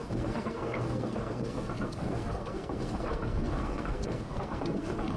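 Miniature steam traction engine running slowly past over gravel, with a low rumble and irregular crunching and knocking from its wheels and motion.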